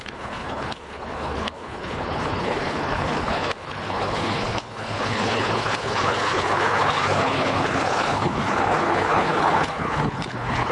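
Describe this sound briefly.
Road traffic going by on a multi-lane street.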